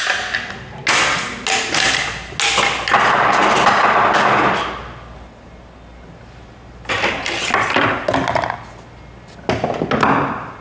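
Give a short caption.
Rube Goldberg machine running: balls rolling and dropping along wall-mounted tracks and ramps, setting off a long series of sharp clacks, taps and knocks, some with a short ring.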